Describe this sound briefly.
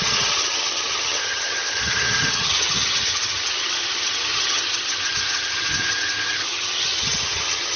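Small corded angle grinder running at high speed, its disc grinding the cutters of a dull Stihl chainsaw chain to sharpen it. A steady high whine.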